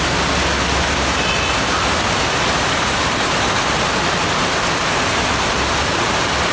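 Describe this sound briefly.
Heavy rain pouring down steadily in a dense, even hiss, with a low rumble coming and going underneath.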